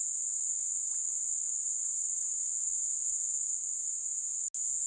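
Loud, steady, high-pitched chorus of insects shrilling, breaking off for an instant near the end.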